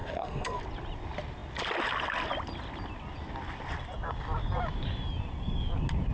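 Geese honking a few times in the background over rustling and handling noise, with a louder call about two seconds in and a sharp click near the end.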